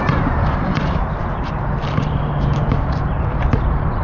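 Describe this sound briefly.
A basketball bouncing on an asphalt court.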